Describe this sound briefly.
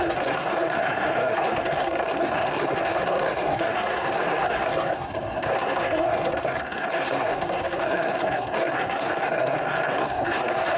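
Bench drill press running steadily, its motor giving a constant hum, while a 4 mm twist bit drills holes in a square hollow steel tube.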